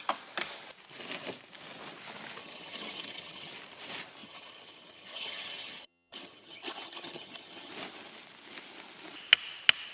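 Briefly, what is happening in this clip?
Wood being struck, with rustling in dry leaf litter.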